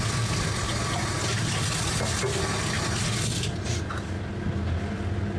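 Kitchen tap running water into a sink, a steady rushing that thins out for a couple of seconds after the middle.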